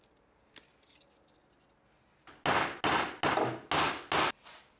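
A hammer driving wooden dowels through a stack of plywood pulley discs to align them: about six quick, sharp strikes in two seconds, starting about halfway in.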